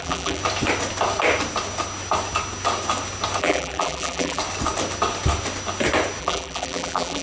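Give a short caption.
Hand screwdriver turning a wood screw and washer through a wooden heel rest into a spinning wheel's base: faint, irregular small clicks and ticks.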